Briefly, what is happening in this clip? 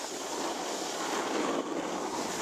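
Snowboard sliding and scraping over hard-packed snow, with wind rushing over the handheld camera's microphone, a steady loud rushing noise.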